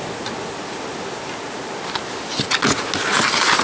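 Sony CMT-NEZ30's top-loading CD mechanism reading a freshly loaded disc: faint ticks, a sharper click about three seconds in, then a faint whir as the disc spins up.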